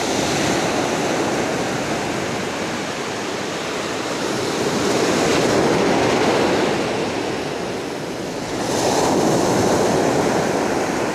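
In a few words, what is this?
sea waves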